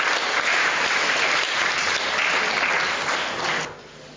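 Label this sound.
audience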